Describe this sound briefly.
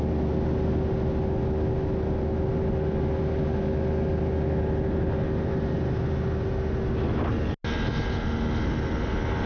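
Outboard motor running at a steady cruising speed as the jon boat travels, with wind buffeting the microphone.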